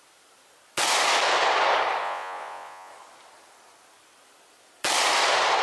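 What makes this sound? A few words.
pistol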